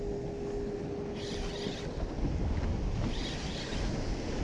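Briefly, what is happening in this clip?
Wind buffeting the microphone in a low rumble over choppy waves washing around the boat, with a couple of brief hissing splashes.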